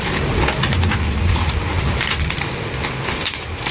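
Plastic wrapping crinkling and rustling as it is pulled off a cardboard box by hand, with a few sharp crackles and some handling bumps.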